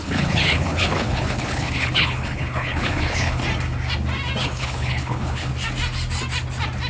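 Zebra finches giving short nasal calls, many times, over a steady low hum.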